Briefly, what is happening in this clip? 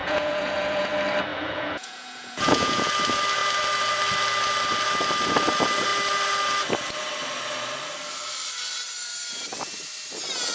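Arc welding a steel band with a stick electrode.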